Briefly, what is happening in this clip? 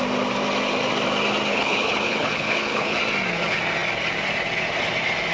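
Road and wind noise inside the cab of a GMC Sierra pickup driving at highway speed.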